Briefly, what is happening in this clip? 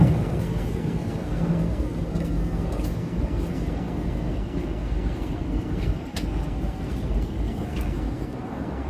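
City street ambience: the steady low rumble of road traffic on a busy avenue.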